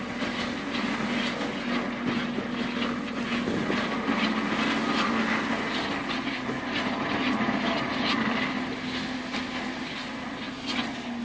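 Crab-fishing boat's engine running with a steady hum, under irregular knocks and clatter throughout.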